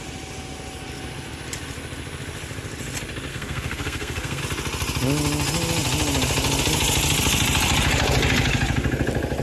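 Small engine running steadily with a fast, even chugging, driving a jute fibre-stripping machine. About halfway through, a rushing, splashing noise builds as retted jute stalks are run through the machine and whip through the water; it is loudest about three-quarters of the way in, then eases.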